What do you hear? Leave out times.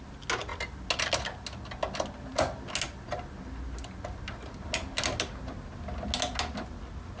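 Irregular light clicks and taps of a hand screwdriver backing out the screws that hold a desktop computer's power supply, with the small metal screws set down on a wooden desk.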